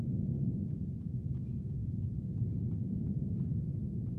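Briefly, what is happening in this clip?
A steady low rumble with a few faint, scattered clicks.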